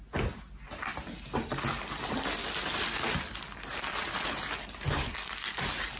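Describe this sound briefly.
Clear plastic mailer bag crinkling and rustling as clothes are handled and packed, with scattered light knocks.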